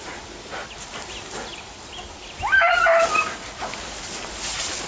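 A beagle giving a short yelping bay in two quick notes about halfway through.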